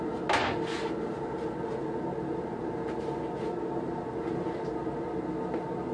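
A piece of plywood lands with one sharp wooden knock on the workbench a little under half a second in, over a steady mechanical hum from shop machinery.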